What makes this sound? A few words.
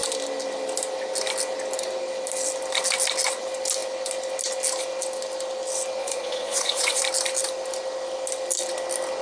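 ratchet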